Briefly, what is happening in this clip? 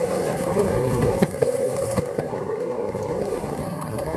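Whine of an electric skateboard's dual 6355 brushless motors, falling slowly in pitch as the board coasts and slows.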